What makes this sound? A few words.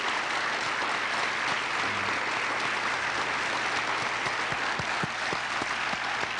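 applause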